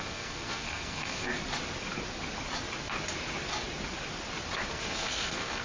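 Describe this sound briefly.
An eating utensil clicking and scraping in black plastic frozen-dinner trays during a meal: a handful of light clicks at irregular intervals, over a steady background hiss.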